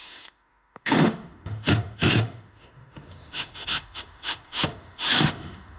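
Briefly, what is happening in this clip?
Screws being driven by hand with a screwdriver through the condenser's metal mounting feet into a plastic pad.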